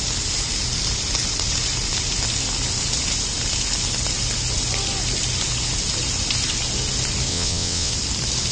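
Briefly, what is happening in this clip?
Steady watery hiss with a low hum underneath.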